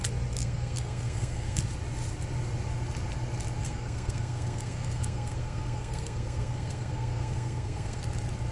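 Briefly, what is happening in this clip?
Puppy pads crinkling and rustling, with scattered small clicks, as a shih tzu puppy noses and mouths a plush toy on them, over a steady low hum.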